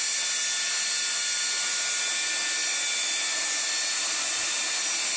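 Shop vacuum running steadily, its motor whining and air rushing through the hose as it sucks up dirt from a boat deck.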